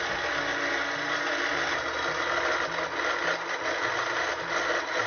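Sewing machine motor running steadily to wind a bobbin with thread, a continuous whir that cuts off suddenly just after the end.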